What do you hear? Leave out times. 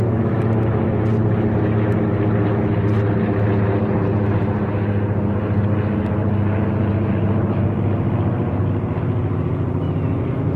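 Twin radial piston engines and propellers of a Douglas C-47 transport droning overhead in a steady stack of tones that slowly shift in pitch as it passes.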